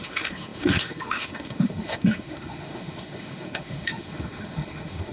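Scattered knocks and clinks of cooking utensils and pots being handled: a louder knock about half a second in, another a little later, and a sharp click midway.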